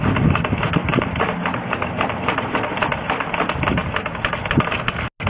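Sewer inspection camera's push rod being fed fast down a drain pipe, a continuous irregular clicking and rattling of several clicks a second, with a very brief cut-out near the end.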